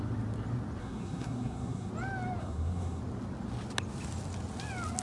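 A cat meowing faintly, twice: a rising-and-falling meow a little past two seconds in and a falling one near the end. There is a single sharp click about four seconds in.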